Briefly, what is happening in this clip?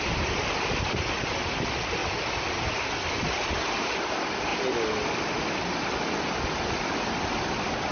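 Shallow stream water running steadily over a low concrete weir and around rocks, an even rushing hiss.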